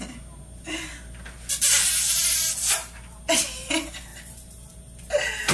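A woman laughing in short bursts, with a longer breathy stretch about one and a half seconds in, over a steady low hum.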